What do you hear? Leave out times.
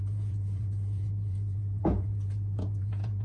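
Wooden rolling pin rolling out a sheet of dough on a counter.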